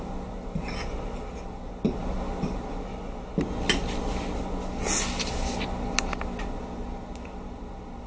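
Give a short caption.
A metal spoon stirring flour and baking soda in a small bowl: faint scraping, with light clicks of the spoon against the bowl.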